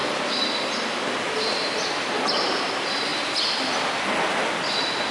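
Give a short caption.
Small birds chirping.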